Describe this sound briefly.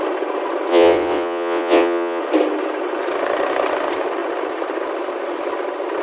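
Engines of a JCB 3DX backhoe loader and a Mahindra tractor running steadily while the backhoe loads earth into the tractor trolley.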